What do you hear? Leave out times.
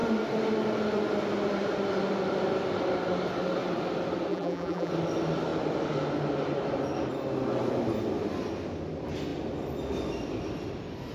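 81-717.5M/714.5M 'Nomernoy' metro train arriving at a station platform.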